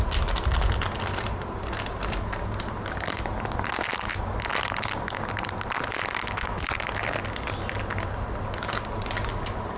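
Plastic masala sachet crinkling and rustling as it is handled and opened, with a cluster of crackly rustles between about three and six and a half seconds in.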